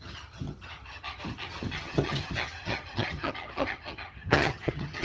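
Small curly-coated dog panting quickly and rhythmically with its tongue out, with one brief louder sound near the end.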